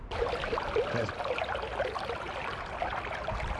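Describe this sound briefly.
Small shallow stream trickling and burbling over logs and debris right at the microphone, a dense crackle of tiny splashes.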